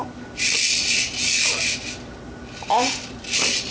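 Baby making soft, breathy vocal sounds in a few short bursts, with a brief voiced coo about three seconds in.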